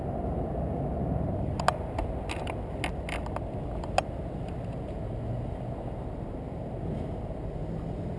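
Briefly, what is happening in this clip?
Muffled handling noise on a helmet-mounted GoPro in its sealed case: a steady low rumble.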